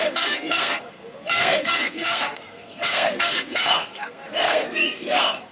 9th day of protests by Romanians dissatisfied with the president.
Romania